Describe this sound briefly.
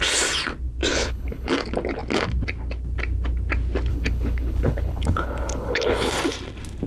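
Close-miked biting and chewing of chocolate-coated ice cream bars: the hard chocolate shell cracks in many sharp, irregular crunches, with softer chewing and mouth sounds in between.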